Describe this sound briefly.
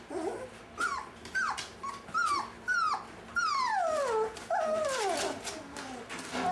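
A litter of five-week-old Brittany puppies whimpering and yelping, many short high cries, mostly falling in pitch, overlapping almost without a break.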